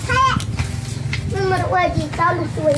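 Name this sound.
children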